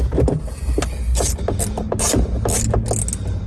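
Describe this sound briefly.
Scattered metal clicks, clinks and knocks as a Jeep Wrangler's steel under-dash support bar is handled and fitted into place by its locating tabs, over a low steady hum.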